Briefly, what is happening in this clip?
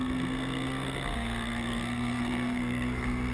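Small racing motorcycle engine heard onboard, its note held nearly steady under hard riding.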